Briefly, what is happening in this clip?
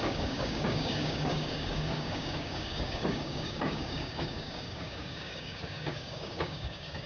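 LNER Class J72 0-6-0 tank engine pulling away: a hiss of steam from the open cylinder drain cocks.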